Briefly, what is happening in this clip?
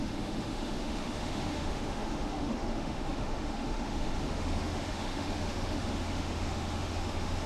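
Audi S5 sedan driving along a road: a steady low engine hum over tyre and road noise.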